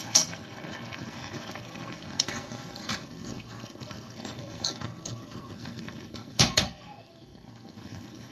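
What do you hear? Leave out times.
A spoon stirring a boiling pot, knocking against the metal pan in a handful of sharp clinks.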